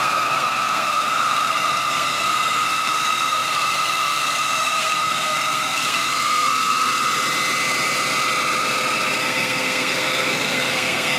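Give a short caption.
High-speed air turbine of a model LUF 120 fire-fighting tank running at full speed, a high whine over the hiss of the water mist it blows out.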